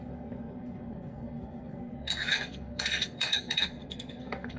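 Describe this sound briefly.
A spoon scraping and clinking against a bowl of wet cat food pâté in four short bouts, over a steady low hum.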